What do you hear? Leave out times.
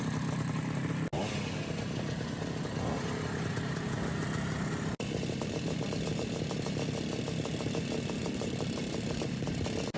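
Classic Bultaco and Montesa two-stroke motorcycle engines running in a string of short clips, the engine sound changing abruptly at each cut.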